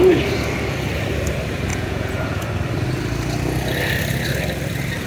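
A motor vehicle engine running steadily at a distance as a low rumble, with a short thump about a third of half a second in.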